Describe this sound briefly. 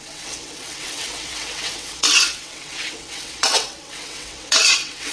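A metal spatula scraping and clanking against a wok as instant noodles are stir-fried.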